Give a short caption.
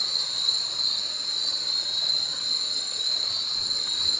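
Steady, high-pitched chorus of trilling insects.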